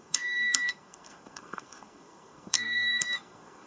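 A clamp multimeter's continuity beeper sounds twice, each a steady high beep of about half a second, as the test probes bridge the heater switch's contacts. The beeps show a closed circuit, confirming the switch contacts are conducting. Each beep starts with a small click.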